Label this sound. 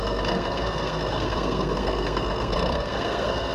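go-kart engine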